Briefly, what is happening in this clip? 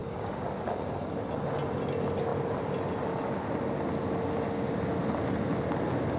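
Semi truck's Cummins ISX inline-six diesel engine running steadily.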